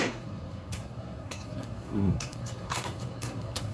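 Close-miked eating: a run of sharp, irregular clicks from chewing and lip smacking, the loudest just after the start.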